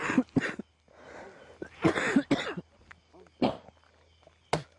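A man coughing and making throaty grunts in short bursts: a cluster right at the start, another about two seconds in, then a few single sharp ones later.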